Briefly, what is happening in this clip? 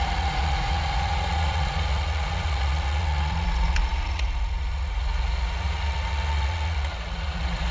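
Motorcycle cruising at steady road speed: the engine's even whine over a heavy low rumble of wind on the microphone.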